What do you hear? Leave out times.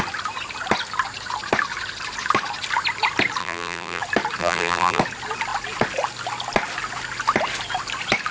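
Small forest stream trickling.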